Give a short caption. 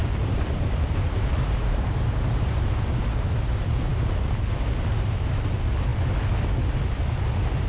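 Loud, steady wind noise buffeting the microphone over the road and engine noise of an Alfa Romeo Spider on the move.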